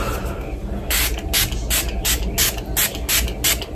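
Makeup setting spray misted from a pump bottle: a run of about nine quick, faint puffs, roughly three a second, starting about a second in.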